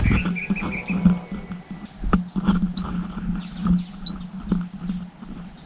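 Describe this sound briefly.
White-throated fantail nestlings giving thin, high begging cheeps as the adult feeds them, with knocks and rustles from the adult moving on the nest. A low pulsing drone runs underneath.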